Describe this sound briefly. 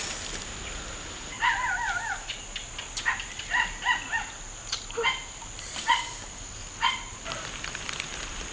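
Streamside forest ambience: a steady high insect drone.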